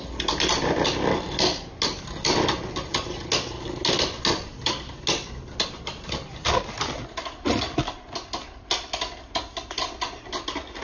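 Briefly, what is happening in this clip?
Two Beyblade Burst spinning tops whirring in a plastic stadium, with many sharp clacks as they hit each other and the stadium wall.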